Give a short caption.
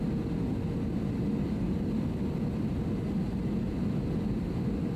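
Airbus A320neo's Pratt & Whitney PW1100G geared turbofan engines running steadily: an even, unchanging rumble with a constant humming tone over it.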